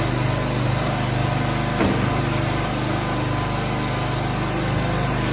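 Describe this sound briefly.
Small engine of construction equipment running steadily with a low, even drone.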